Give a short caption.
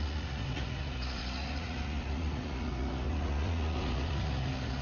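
Engine of a London double-decker bus pulling away at close range.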